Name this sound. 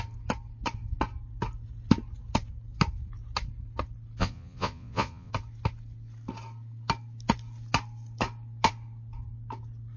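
metal tapping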